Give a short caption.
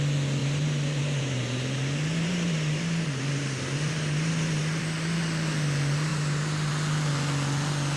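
Turbocharged diesel engine of an Allis-Chalmers light limited super stock pulling tractor running at full throttle under load as it drags the pulling sled.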